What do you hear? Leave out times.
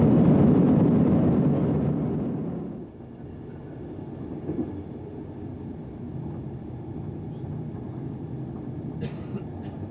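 Steady cabin noise of a jet airliner climbing after takeoff.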